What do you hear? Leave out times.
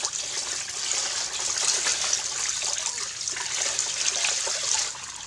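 Water poured from a plastic dipper over a small monkey, splashing into a plastic basin of water.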